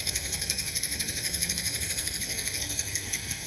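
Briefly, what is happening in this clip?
Steady high-pitched insect chorus, pulsing quickly and evenly.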